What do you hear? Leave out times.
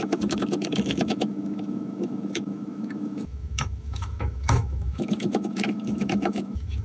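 Scattered light clicks and taps of a small screwdriver and plastic and metal parts of a Nikon D90 DSLR body being handled during disassembly, over a faint low hum that comes and goes.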